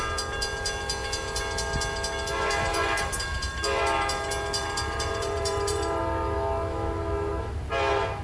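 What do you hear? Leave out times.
An approaching Amtrak GE P42DC passenger locomotive sounds its air horn in a series of long blasts for a grade crossing.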